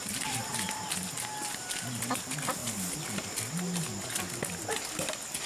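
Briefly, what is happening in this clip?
Bamboo stilts knocking on a dirt path in irregular sharp knocks as a child walks on them, with voices talking throughout.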